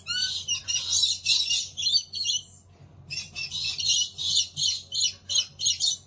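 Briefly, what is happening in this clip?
Collared lorikeet chicks in a nest box giving rapid, rasping, high-pitched calls.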